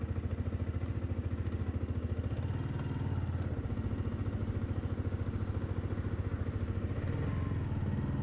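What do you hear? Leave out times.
Motorcycle engine running while riding.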